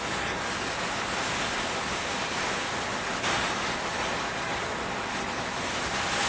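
Loud, steady rushing of falling water, an unbroken roar like a waterfall.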